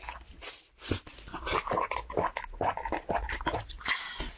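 Close-miked mouth sounds of eating black bean noodles: a loud slurp of a big mouthful at the start, then wet, smacking chewing in many quick strokes.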